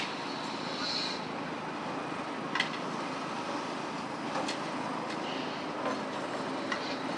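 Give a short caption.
Trams running on street tracks, heard from high above within the steady hum of city traffic, with scattered sharp clicks and knocks.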